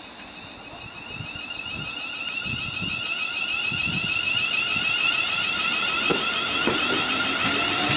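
Siemens Desiro Class 380 electric multiple unit pulling away, its traction motors giving a high, steady multi-toned whine that grows louder, with a lower tone rising in pitch near the end as it gathers speed. Wheels knock over the rail joints in the second half.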